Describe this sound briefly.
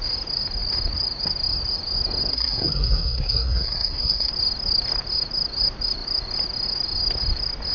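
A cricket chirping steadily, a high pulsing note that never stops, with scattered clicks and a few low rumbles.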